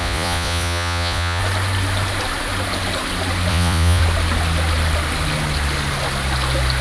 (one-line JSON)
{"title": "Zhonggua Rd., Puli Township - In a small stream", "date": "2016-04-20 14:42:00", "description": "In a small stream", "latitude": "23.96", "longitude": "120.89", "altitude": "454", "timezone": "Asia/Taipei"}